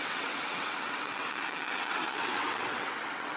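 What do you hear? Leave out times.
Twin-engine jet freighter passing low overhead on final approach, its engine whine falling in pitch as it goes over, above a steady wash of road traffic.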